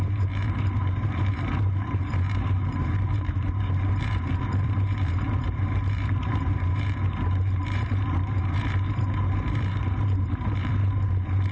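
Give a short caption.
Steady, loud low rumble of road vibration and wind picked up by a GoPro Hero 2 mounted on a bicycle's seat post as the bike rolls along an asphalt street.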